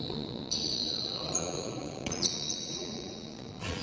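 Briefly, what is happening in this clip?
Basketball game sounds in a large sports hall: sneakers squeaking on the court floor again and again, the ball bouncing, and players' voices calling out.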